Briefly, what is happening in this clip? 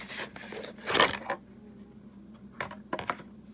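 Cardboard ink-bottle box being handled and opened: irregular scraping and sliding of card with sharp taps and snaps.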